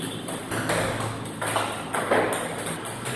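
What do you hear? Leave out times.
Table tennis rally: a celluloid-type ping-pong ball clicking off the paddle rubbers and bouncing on the table in a steady back-and-forth run of sharp ticks, as backhand loops are played with the wrist alone.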